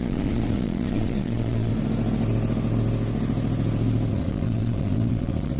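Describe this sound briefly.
2022 Yamaha R1's crossplane inline-four idling steadily through an M4 mid-pipe with the stock muffler canister, the catalytic muffler box removed.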